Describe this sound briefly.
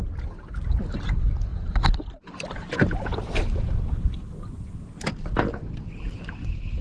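Low wind and water rumble on a small fishing boat, with scattered sharp knocks.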